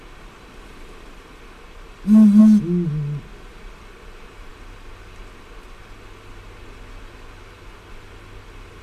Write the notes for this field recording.
Blakiston's fish owl ... three birds present ... the calls are a duet ... male 1 3 ... female 2 4 ... or male 1 2 ... female 3 4 ... at 05:10 one bird flies off and the separate parts of the duet can be heard ... extremely cold and frequent snow showers ... Teling ProDAT 5 to Sony Minidisk ... just so fortunate to record any of this ...